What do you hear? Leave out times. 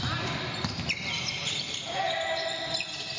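Live court sound of a basketball game in a large indoor gym: sneakers squeaking on the hardwood floor, the ball bouncing, and players calling out to each other.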